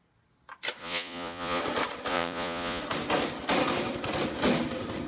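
Predator 212cc single-cylinder four-stroke go-kart engine being started, catching a little over half a second in. It then runs loud and fast with a rapid, rattling firing beat.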